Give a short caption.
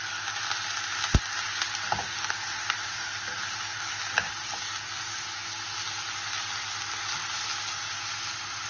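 Chunks of raw meat sizzling as they fry in a pot, stirred with a metal spoon. A few sharp knocks of the spoon against the pot.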